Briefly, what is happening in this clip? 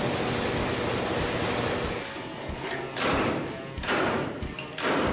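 Air-powered right-angle die grinder grinding spot welds out of old steel body panels.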